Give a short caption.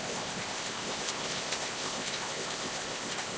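Steady rain: an even hiss of falling drops that holds the same level throughout.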